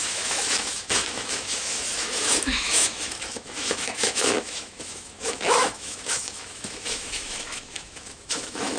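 A zipper being worked and rustling nylon on the black pouch of a folded collapsible photo reflector, in irregular scratchy strokes.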